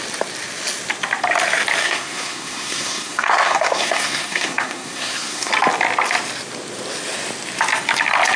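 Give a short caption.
Wet squelching and spattering as a mesh nut-milk bag full of blended almond pulp is squeezed by hand, the almond milk running out into a glass bowl of milk below.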